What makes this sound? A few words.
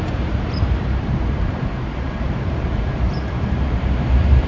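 background noise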